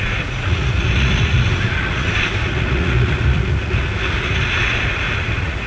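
Wind rushing and buffeting over a helmet-mounted camera's microphone as a bicycle descends a paved road at speed: a steady, gusty low rumble with a hiss above it.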